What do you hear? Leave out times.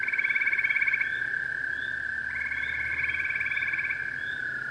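Night chorus of frogs.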